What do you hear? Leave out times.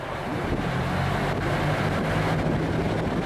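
Cummins diesel engines of a seven-car KiHa 85 series diesel railcar train growling under power as the train pulls away.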